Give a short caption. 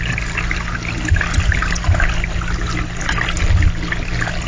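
Water trickling in a garden koi pond, a steady crackly run of small splashes and ticks over a low hum.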